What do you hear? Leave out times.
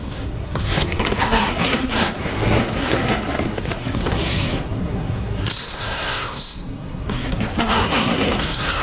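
Pearl sugar scooped from a bag and poured into a stainless steel bowl, the hard granules rattling against the metal in three bursts.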